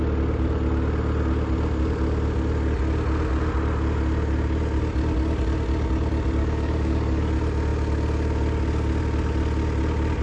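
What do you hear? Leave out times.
Motorcycle engine running steadily at an even, unchanging pitch.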